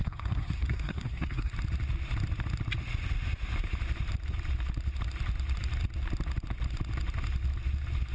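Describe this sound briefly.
Bass Tracker TX17 aluminium boat underway on choppy water: a steady low rumble of wind buffeting the bow-mounted camera's microphone, with a hiss of water and hull noise over it.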